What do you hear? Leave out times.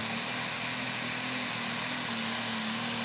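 John Deere pulling tractor's turbocharged diesel engine running flat out while hauling the sled.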